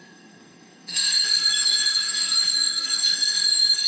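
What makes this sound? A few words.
altar bell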